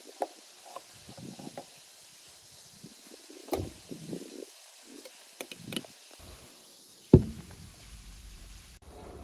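Scattered clinks, knocks and scrapes of a metal ladle against a metal basin and glass jars as pomegranate juice and seeds are ladled into the jars, with one loud thump about three-quarters of the way through.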